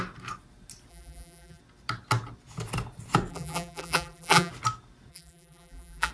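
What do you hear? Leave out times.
Small screwdriver working the heatsink screws on a laptop motherboard: irregular clusters of light clicks, ticks and taps of the tool and screws on metal and board, with short pauses between.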